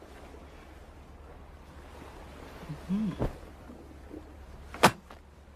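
A sharp knock about four and a half seconds in, as bundles of banknotes are set down on a wooden table, with a smaller knock and a man's short low murmur a little earlier, over a quiet steady hum.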